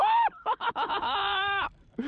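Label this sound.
human voice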